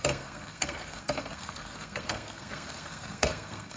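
A spatula stirring and tossing Maggi noodles with scrambled egg in a wok, with a few irregular scrapes and knocks against the pan over a soft frying sizzle as the noodles cook down.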